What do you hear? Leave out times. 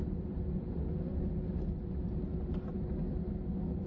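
Steady cabin noise of an Airbus A320 taxiing: a low engine rumble with a steady hum and a few faint ticks.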